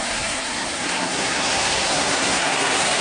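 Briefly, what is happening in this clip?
Ocean surf breaking on a sandy beach.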